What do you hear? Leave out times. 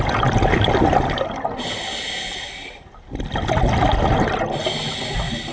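Scuba diver breathing through a regulator underwater. Each breath is a short hiss on the inhale.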